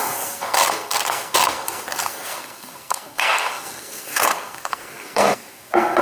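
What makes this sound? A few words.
cordless drill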